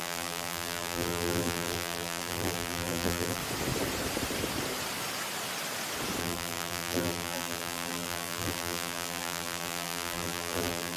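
Wind buffeting the microphone: a steady rushing hiss with irregular low rumbling gusts.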